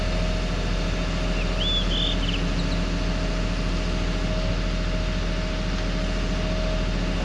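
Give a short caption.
Komatsu hydraulic excavator's diesel engine running steadily.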